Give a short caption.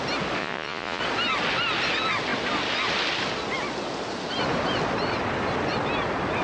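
Steady rush of whitewater in river rapids, with gulls calling now and then over it. The water sound shifts abruptly in level a few times.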